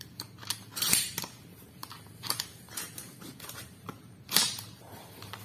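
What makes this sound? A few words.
shotgun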